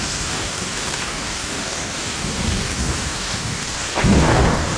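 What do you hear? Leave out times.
Thunderstorm with steady rain and rolling thunder.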